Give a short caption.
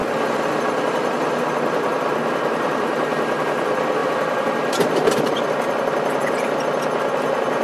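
Steady running noise inside a moving locomotive's cab.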